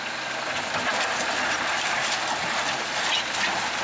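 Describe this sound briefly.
Volvo EC210CL tracked excavator at work, its diesel engine running steadily under load with a steady whine, alongside a heavy truck's diesel idling.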